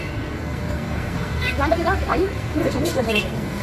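Steady low rumble of road traffic, with a voice speaking briefly around the middle.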